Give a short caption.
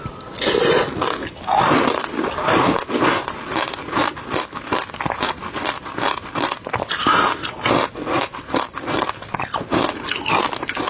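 Ice being bitten and crunched in the mouth, with passion fruit and its seeds.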